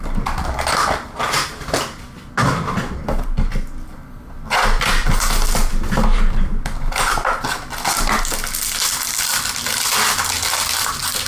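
Foil and plastic wrapping of a hockey trading-card pack crinkling and tearing as it is opened by hand: a run of crackles and rustles, busiest in the middle.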